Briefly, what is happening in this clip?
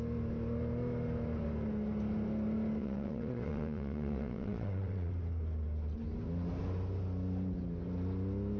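Can-Am Maverick X rc 1000 side-by-side's Rotax V-twin engine driving along a dirt trail, its pitch rising and falling again and again as the throttle is opened and eased off.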